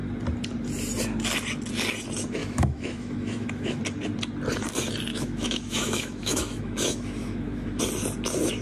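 Close-miked eating sounds: wet chewing and lip-smacking with a mouth full of spicy sheep-head meat, mixed with the sticky tearing of meat pulled off the bones by hand. Short wet clicks and smacks come thick and fast over a steady low hum.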